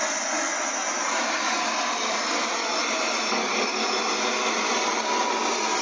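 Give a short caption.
LNER A4 steam locomotive 60007 Sir Nigel Gresley blowing off steam: a loud, steady hiss that holds unbroken without chuffs or pauses.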